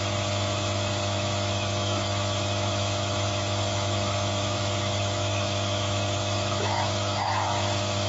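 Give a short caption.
Yihua 968 desoldering station's internal vacuum pump running with a steady low hum while loose parts around it resonate.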